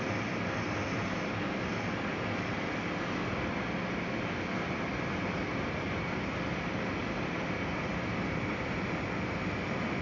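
Metal lathe running steadily while a cutting tool turns down a spinning metal bar, a continuous machine noise with a faint steady hum in it.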